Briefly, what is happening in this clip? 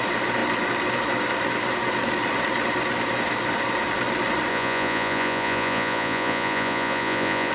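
Wood lathe motor running steadily with a constant whine, spinning a snakewood pen blank on its mandrel while it is hand-sanded with sandpaper.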